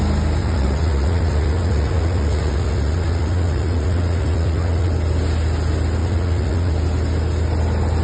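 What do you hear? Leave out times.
Mahindra 475 DI XP Plus tractor's diesel engine running steadily at a fixed speed, powering a paddy thresher, a continuous low hum with the machine's dense mechanical noise on top.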